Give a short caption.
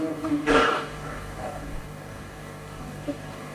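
Steady electrical mains hum in the room's microphone system.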